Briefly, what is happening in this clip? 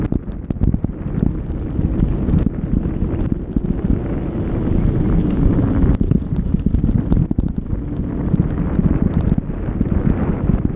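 Mountain bike riding fast down a dirt trail: wind buffeting the microphone and tyres rolling over dirt, with a constant clatter of knocks and rattles from the bike over bumps.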